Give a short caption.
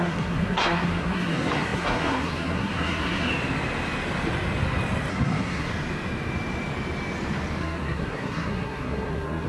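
Steady low mechanical rumble of the Coast Guard training ship Kojima (PL21) getting under way.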